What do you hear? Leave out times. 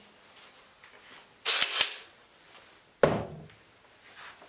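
Cordless Ryobi drill driving a 1-1/8 inch hole saw through a plastic tote.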